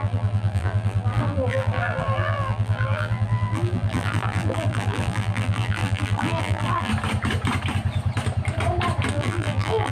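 A fork beating eggs in a stainless steel bowl, clicking rapidly against the metal from about three and a half seconds in. Underneath is a steady low motor hum.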